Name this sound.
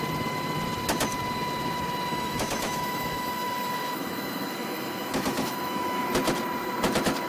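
machine gun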